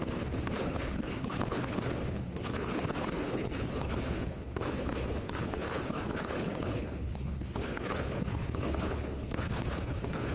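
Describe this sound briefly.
Professional fireworks display: a dense, unbroken barrage of aerial shell bursts and launches, bang after bang with no pause, loud throughout.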